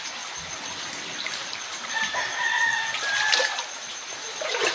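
A rooster crowing once: a long held call starting about two seconds in. A few knocks follow near the end.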